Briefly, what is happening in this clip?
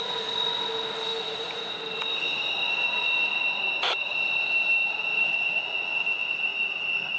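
Freight car wheels squealing as the rear of a freight train rolls past and away: several steady, high-pitched squeal tones.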